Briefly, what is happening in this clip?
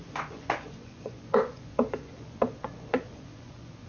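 Spiced clarified butter dripping from a mesh strainer into a plastic pitcher: a few separate faint drips.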